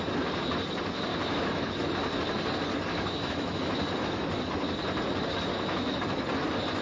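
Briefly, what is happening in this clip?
Tesmec 1475 rock saw trencher cutting through rock: its digging chain grinds steadily as it throws out broken spoil, with a steady high whine running through the noise.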